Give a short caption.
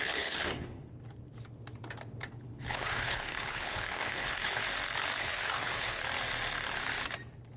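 Power ratchet running the front brake caliper bolts down.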